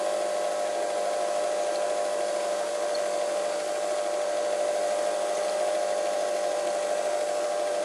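Film projector running: a steady, unchanging hum and whir.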